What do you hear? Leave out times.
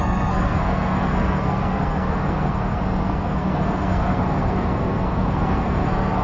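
Car and road noise in city traffic.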